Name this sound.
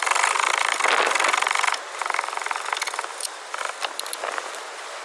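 ratchet wrench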